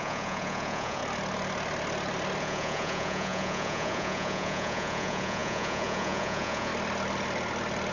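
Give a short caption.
1952 Case LA tractor's four-cylinder engine running steadily under belt load, driving a 1939 Case threshing machine through a long flat belt. The working thresher adds a steady rattling hiss.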